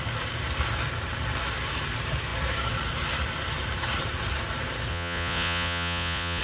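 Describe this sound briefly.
Sliced eggplant and tofu sizzling in oil in a stainless steel saucepan while a silicone spatula stirs and scrapes them, with a few sharp taps against the pan.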